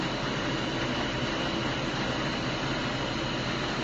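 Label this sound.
background noise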